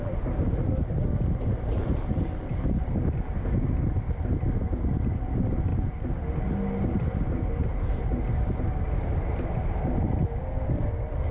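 Steady wind rumble on an action camera's microphone as a fixed-gear bicycle is ridden at speed.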